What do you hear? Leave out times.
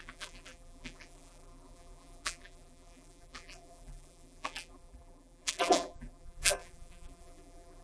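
Computer keyboard typing: a quick, uneven run of key clicks that goes on throughout.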